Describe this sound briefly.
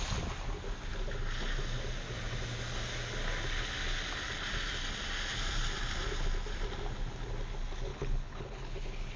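Off-road vehicle on large knobby mud-terrain tyres driving along a dirt trail, picked up close to the front wheel: an engine drone, tyres on dirt and gravel, and wind buffeting the microphone.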